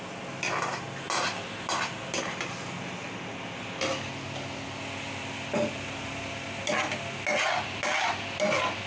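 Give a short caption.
A metal ladle stirring and scraping thick curry gravy in a metal kadai, heard as runs of quick scraping strokes against the pan with pauses between them.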